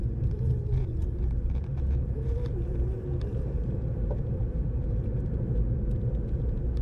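Road and engine noise heard from inside a moving car's cabin: a steady low rumble.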